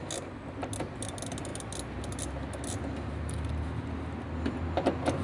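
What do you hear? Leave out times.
Ratchet socket wrench clicking in quick runs as it unscrews the transit (shipping) bolts from the back of a new washing machine, with a few louder metal knocks.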